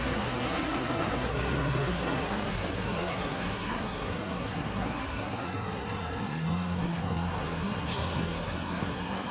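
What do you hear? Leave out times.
Road traffic and a double-decker bus at the kerb.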